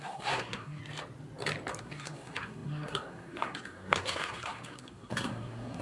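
Ice cubes spooned from a plastic bowl dropping into a glass jug of milk soda: about a dozen short clinks and small splashes, with the metal spoon knocking against the bowl.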